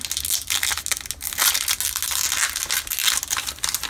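A foil-lined baseball card pack wrapper being torn open along its top seam and crinkled as the hands pull it apart: a run of irregular crackles and rustles.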